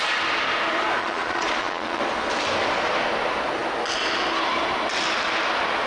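Ice hockey game sound in a rink: a steady hiss of skates on the ice, with several sharp knocks of sticks and puck and a couple of longer scraping bursts about three and a half and four and a half seconds in.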